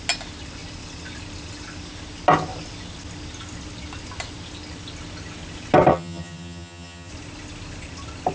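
Liquor poured from a glass decanter into shot glasses: a faint trickle, broken by a few sharp knocks of glassware. The loudest knocks come about two and a half seconds in and again, doubled, about five and a half seconds in.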